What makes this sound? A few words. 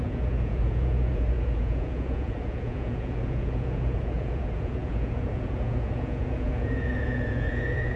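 train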